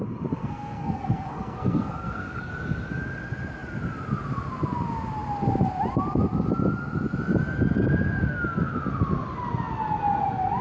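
Emergency vehicle siren on a slow wail, its pitch rising quickly and falling away slowly, about every four and a half seconds, over general traffic and street noise.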